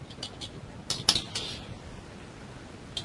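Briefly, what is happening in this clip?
Computer keyboard being typed on: quiet, irregular keystroke clicks in short clusters with pauses between them.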